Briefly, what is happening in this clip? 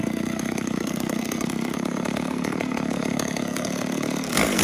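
McCulloch Pro Mac 650 two-stroke chainsaw with an ungoverned carburettor, running out of the wood.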